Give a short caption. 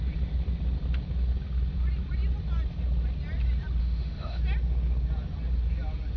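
Twin 825-horsepower race-boat engines idling at low speed, a steady deep rumble with a fast even pulse.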